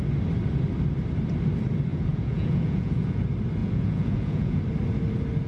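Steady low rumble of a Boeing 737-800's cabin noise on descent, engines and airflow heard from inside the cabin.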